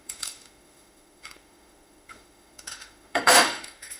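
Light metallic clicks from a CZ 75 SP-01 pistol's steel slide, barrel and guide-rod parts being handled during takedown. About three and a half seconds in comes a louder, longer metal scrape and clink, with one more click near the end.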